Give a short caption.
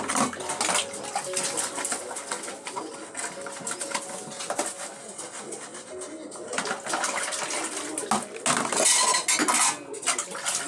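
Dishes being washed by hand in plastic basins: plates and bowls clattering and knocking against each other while being scrubbed with a soapy cloth.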